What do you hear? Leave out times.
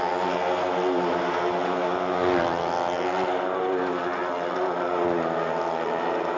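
Motorcycle engine running steadily, its pitch wavering slightly up and down as the throttle is eased, with no rider circling the wall.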